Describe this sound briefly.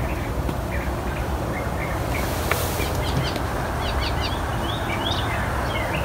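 Birds chirping: many short calls repeating throughout, over faint steady background noise.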